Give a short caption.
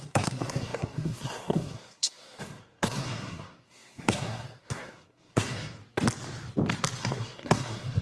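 A basketball being dribbled on an indoor court floor.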